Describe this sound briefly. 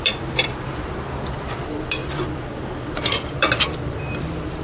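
People eating a meal: spoons and forks clicking sharply against plates now and then.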